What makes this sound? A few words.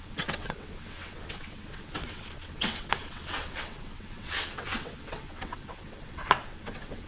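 electric screwdriver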